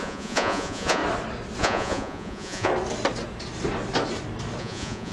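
A series of uneven knocks, about nine in under six seconds, over a steady low hum.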